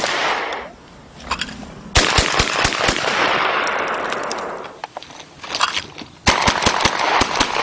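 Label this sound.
shotgun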